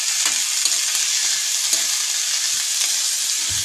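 Sliced green beans sizzling in hot oil in a wok while a metal ladle stirs them, scraping and clicking against the pan now and then.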